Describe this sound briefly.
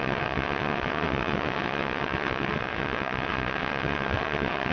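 Pickup truck driving fast on beach sand: steady engine and tyre noise.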